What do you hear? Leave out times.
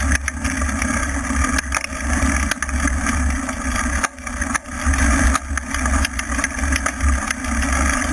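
Off-road motorcycle riding a bumpy dirt trail.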